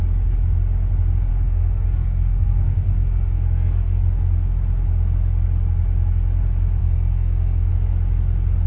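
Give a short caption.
Steady low rumble of a double-decker bus in motion, heard from inside on the upper deck.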